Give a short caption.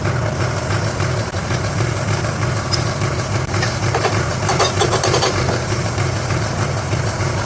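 Scattered short knocks and clinks over a low steady engine hum.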